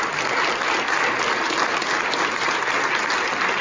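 Senators applauding: many people clapping in a steady, dense patter.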